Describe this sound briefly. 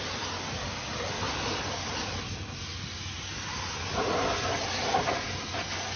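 High-pressure water jet from a pressure-washer wand hissing steadily against a truck tire, blasting off asphalt buildup, with a steady low hum underneath.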